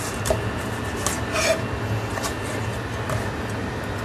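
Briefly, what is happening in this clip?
Knife filleting a sea bass on a plastic cutting board.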